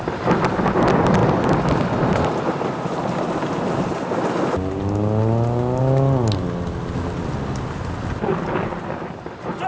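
Thunderstorm: heavy rain with thunder crackling and rumbling. About five seconds in, a drawn-out pitched sound rises slowly over about a second and a half, then falls away, while the rain continues under it.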